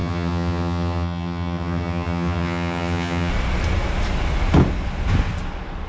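Steady low rumble of a coach bus idling close by, with a few short knocks in the second half.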